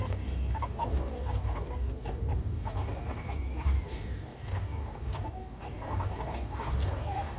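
Guinea pigs making many short, soft squeaks in quick, uneven succession, mixed with small clicks and rustles.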